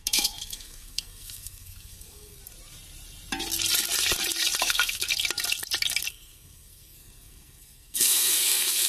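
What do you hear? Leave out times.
Sliced onions frying in hot cooking oil in an aluminium pot.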